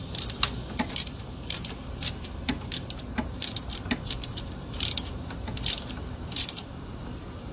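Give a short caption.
Hand socket ratchet clicking in short, irregular runs of strokes as spark plugs are snugged down into the engine's cylinder head.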